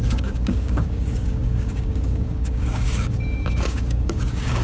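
Cardboard shoe box being turned over and opened by hand: a few sharp taps and short papery scrapes of the flaps. Under them runs a steady low rumble.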